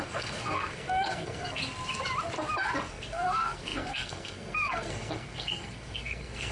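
A flock of chickens clucking as they feed: many short, overlapping calls one after another, with a sharp louder call about two and a half seconds in.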